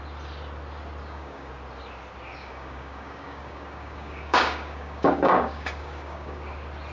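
Three sharp wooden knocks in quick succession, a little after halfway, as the small hardwood L-bracket block is set down and handled on a wooden tabletop, over a faint steady hum.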